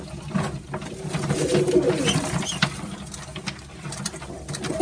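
Tippler pigeons cooing, several low coos in turn, with light clicks in between.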